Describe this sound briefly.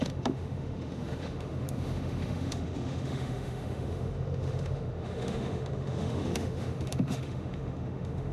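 Small motorboat engine running steadily with a low hum.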